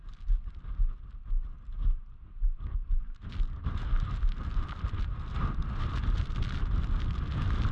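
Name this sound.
footsteps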